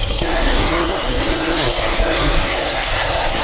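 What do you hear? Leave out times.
Stihl MS170 two-stroke chainsaw running hard, its engine note wavering up and down as it works under load, typical of cutting into wood.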